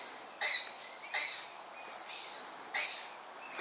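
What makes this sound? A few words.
footsteps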